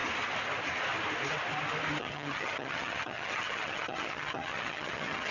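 A knife cutting raw chicken on a chopping block: irregular sharp taps and clicks of the blade against the block over steady market background noise, with faint voices.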